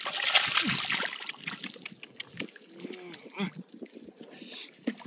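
Hands splashing and sloshing in shallow muddy water while grabbing a catfish, loudest in the first second. A few short, low voice-like grunts follow near the middle.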